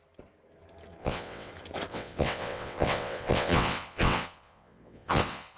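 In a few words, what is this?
handgun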